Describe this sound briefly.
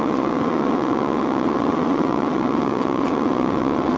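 Car engine running steadily, heard from inside the cabin, its note dipping and rising again a few times as the throttle is eased and reapplied. Faint scattered ticks and rattles sit over it.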